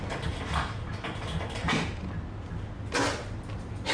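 A utensil folding whipped cream into mascarpone batter in a mixing bowl: four short scraping swishes about a second apart.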